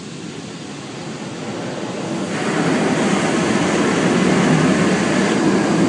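Automatic car wash working over the car, heard from inside the cabin: a rush of spraying and washing noise that builds and grows sharply louder about two and a half seconds in.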